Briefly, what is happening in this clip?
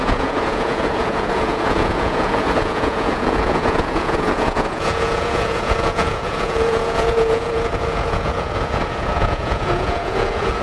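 Hitachi Zaxis crawler excavator working in wet soil: its diesel engine runs steadily under load with a constant whine from the machine, and a few low knocks.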